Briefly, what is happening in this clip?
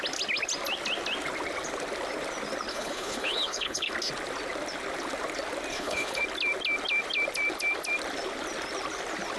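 Steady rush of small waterfalls and a stream.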